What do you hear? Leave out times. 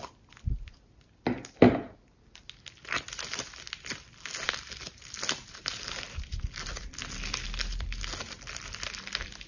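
Yellow floam, small foam beads held in clear slime, crackling under fingers as it is pressed in its pot, scooped out and stretched: a dense run of small crackles and pops, with a couple of brief pauses.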